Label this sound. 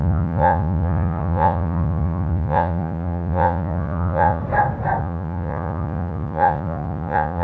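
dog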